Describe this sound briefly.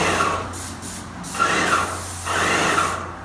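Airless paint sprayer at work.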